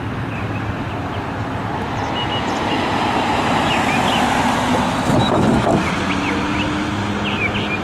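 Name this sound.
diesel locomotive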